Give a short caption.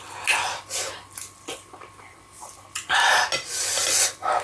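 Close-miked eating sounds of a person eating fufu and pepper soup with the fingers: wet mouth clicks, lip smacks and chewing.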